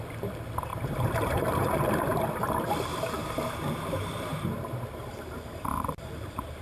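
Muffled underwater noise heard through a camera's waterproof housing: a low rumble with a stretch of bubbling, crackling sound in the first half.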